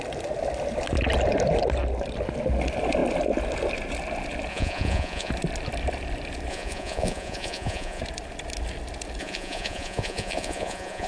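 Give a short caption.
Water heard from a camera held underwater: muffled sloshing and gurgling.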